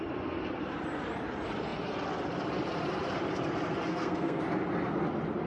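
Jet engine roar from a formation of airliners and small jets flying over, a steady noise that grows slightly louder.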